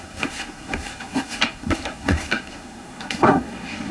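Kitchen knife chopping rolled leaf twists on a cutting board: a run of irregular knocks, about three a second, with the loudest a little past three seconds in.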